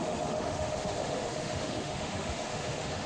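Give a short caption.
O gauge model train running, a steady rumble with a constant hum.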